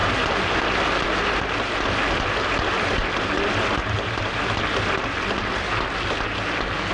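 Audience applauding: a dense, steady clatter of many hands clapping that cuts off abruptly near the end.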